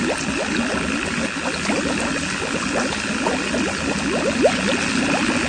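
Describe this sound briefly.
A thin stream of water from a toy pump's outlet pipe pours into a small concrete tank, splashing and gurgling steadily as the tank fills. A steady high hum from the small DC motor driving the pump runs underneath.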